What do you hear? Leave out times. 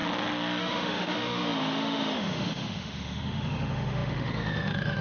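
Turbocharged pickup truck accelerating hard with its rear tyres spinning, on about 6 pounds of boost at roughly a third throttle.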